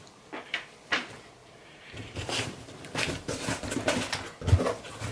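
Cardboard shipping box being handled and opened: a few light clicks and taps, then paper and cardboard rustling and scraping, with a dull thump near the end.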